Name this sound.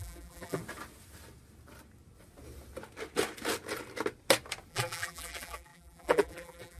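object handling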